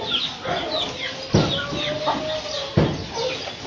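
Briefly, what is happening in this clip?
Chickens clucking and small birds chirping in short bursts.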